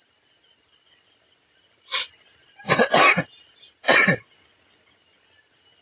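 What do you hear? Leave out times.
Crickets chirping steadily in the background.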